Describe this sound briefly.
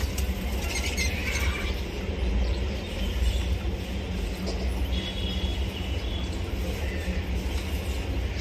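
Budgerigars chirping faintly over a steady low rumble.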